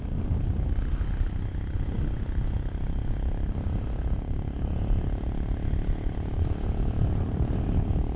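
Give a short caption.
Honda Monkey 125's single-cylinder engine running while riding, under heavy wind rumble on the microphone.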